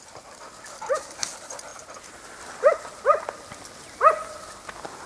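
Hunting dog barking: four short, high yelps at uneven intervals, two of them close together about two and a half seconds in.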